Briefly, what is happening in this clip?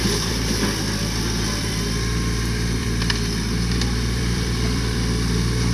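Mahindra 1526 compact tractor's three-cylinder diesel engine running steadily while the tractor drives back and forth grading dirt with its box blade and loader.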